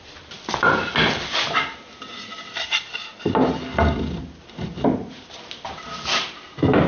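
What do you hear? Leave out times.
Irregular wooden knocks, clacks and light clinks, with some rubbing, as parts of a solid oak desk are handled and fitted.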